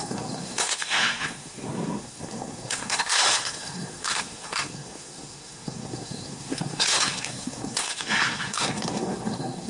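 Fabarm L4S 12-gauge gas-operated autoloading shotgun firing 1-ounce target loads at clays: two sharp shots about seven seconds apart, one about half a second in and one near the end. Softer noisy bursts come between them.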